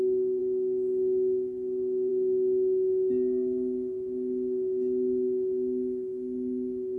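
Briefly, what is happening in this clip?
Two crystal singing bowls ringing together, a low and a higher steady tone held throughout.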